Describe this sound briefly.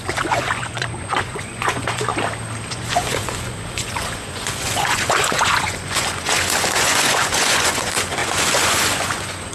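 Shallow swamp water sloshing and splashing as a man wades and works in it, with grass and stems rustling and crackling against him in irregular bursts.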